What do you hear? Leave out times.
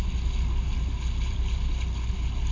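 Huckins 45 sportfisherman running at speed: a steady low rumble with rushing water and wind on the microphone.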